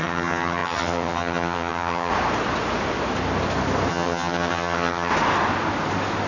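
A car driving, its engine running steadily under loud road and tyre noise. The engine note drops a little just after the start and runs lower from about three seconds in.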